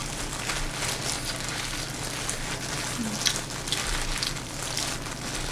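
Plastic-gloved hands squeezing and kneading rice mixed with seaweed flakes: a faint, soft crackling rustle of many small ticks.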